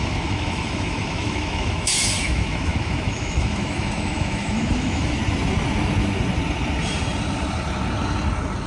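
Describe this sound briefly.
Steady low rumble of road traffic.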